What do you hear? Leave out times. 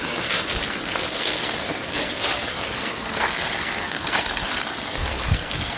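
Small snow-melt brook babbling over gravel, a steady rush of running water with frequent small splashes and trickles, busier in the first two-thirds.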